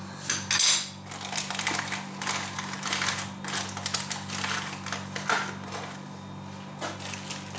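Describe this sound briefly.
Metal spoon clinking against a cooking pot and scraping inside it as corn flour is spooned into yogurt.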